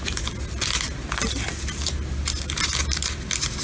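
Pokémon card booster pack wrapper being torn open and handled, a run of irregular crinkles and light tearing.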